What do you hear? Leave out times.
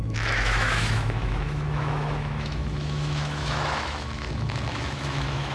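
Dark suspense soundtrack: low held drone notes with swelling whooshes over them.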